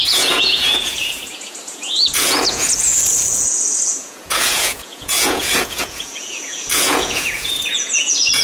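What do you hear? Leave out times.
Birds chirping, with high, short trilling notes, over a string of short scrapes from a small trowel digging into damp sand.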